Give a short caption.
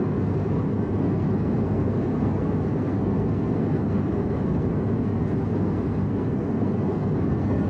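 Steady roar of an airliner's engines and rushing air heard from inside the cabin during descent.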